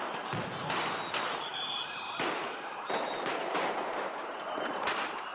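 Police gunfire and sound-grenade blasts: about eight sharp bangs at uneven intervals over six seconds, over a continuous noisy din.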